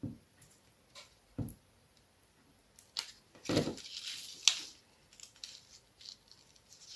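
Handling of paper and a glue pen on a wooden tabletop: scattered light knocks and clicks, with brief rustles of the paper strips as they are pressed and glued. The loudest knock comes about three and a half seconds in.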